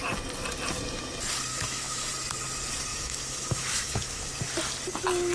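Potatoes frying in hot mustard oil in a lidded wok: a steady sizzle with a few sharp pops.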